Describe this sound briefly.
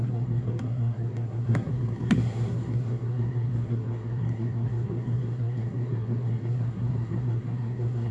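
Steady low hum, with a few faint clicks and rustles of wires and a screwdriver being handled at a dishwasher's metal junction box as the ground wire is fastened under a screw.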